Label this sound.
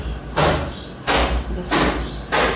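plastic bag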